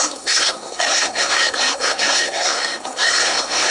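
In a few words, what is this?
scraping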